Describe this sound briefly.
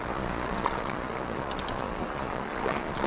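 Choppy sea waves washing and splashing at close range, with wind on the microphone.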